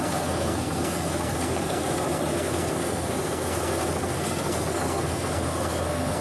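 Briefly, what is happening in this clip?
Kubota DC-93 rice combine harvester running as it cuts and threshes standing rice, a steady low engine drone that holds even throughout.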